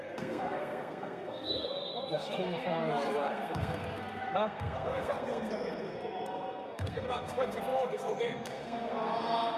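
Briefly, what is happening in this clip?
A basketball dribbled and bouncing on a wooden sports hall floor during play, with players' voices calling out, all echoing in the large hall.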